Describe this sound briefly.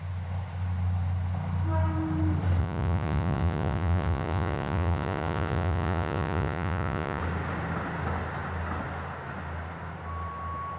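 A diesel railcar passing.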